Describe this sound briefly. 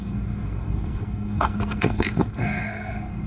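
Handling noise: scattered sharp clicks and knocks as metal jumper-cable clamps are taken off the scorched wooden board, over a faint steady low hum.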